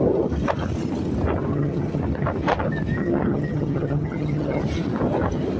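Wind buffeting the microphone on a moving ride, a steady rumble with road and vehicle noise beneath it.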